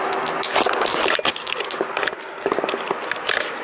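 A kitten scrabbling at and biting a woven toy mouse on a string on a wooden floor: a run of irregular crinkly clicks and scratches, busiest between about a half and one and a half seconds in, with a few more near the end.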